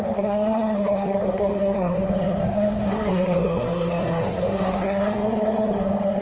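FPV quadcopter's electric motors whining, heard from the drone itself, the pitch rising and falling a little as the throttle changes.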